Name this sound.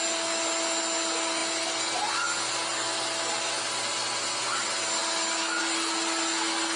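shop vacuum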